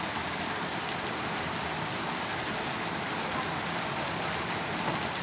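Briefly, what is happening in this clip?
Heavy rain falling steadily on a wet, puddled courtyard and the leaves of the surrounding trees: a dense, even hiss of drops that doesn't let up.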